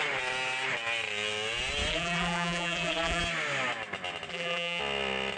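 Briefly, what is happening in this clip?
A 125 cc two-stroke dirt bike engine revving hard under load on a steep trail climb. Its pitch rises and falls several times as the throttle is worked.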